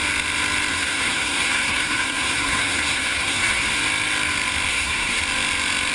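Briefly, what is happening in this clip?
Racing go-kart engine running hard and steady at speed, heard close up from onboard the kart, its pitch wavering only a little.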